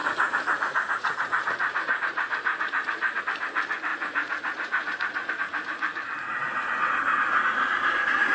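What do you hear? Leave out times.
Steam locomotive sound from a LokSound 5 micro DCC decoder in a model USA tank engine, played through its small speaker: a steady rhythmic exhaust beat.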